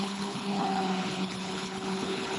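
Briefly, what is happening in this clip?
A robotic MIG welding arc hissing and crackling steadily over a steady machine hum.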